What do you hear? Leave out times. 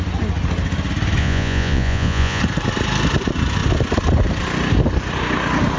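Wind buffeting a phone's microphone over a motorbike's running engine, recorded from the back seat of the moving bike.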